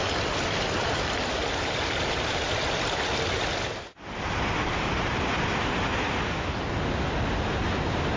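Steady rushing of a mountain stream, even and unbroken apart from a brief dropout about three and a half seconds in.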